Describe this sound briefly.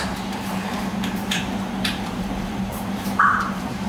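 Steady low mechanical hum.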